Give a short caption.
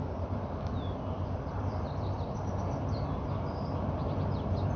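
Low, distant rumble of an approaching freight train, growing slowly louder, with a few short bird chirps over it.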